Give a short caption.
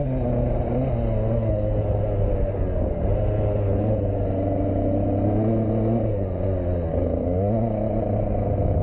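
KTM EXC two-stroke dirt bike engine being ridden hard off-road, its revs climbing and dropping with the throttle, with several sharp bursts where the pitch shoots up before falling back.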